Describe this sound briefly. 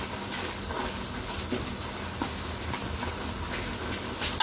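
A metal spoon stirring chicken curry in an aluminium pot. It scrapes and clinks against the pot's sides at irregular moments, about nine sharp knocks, over a faint sizzle of the chicken frying in ghee.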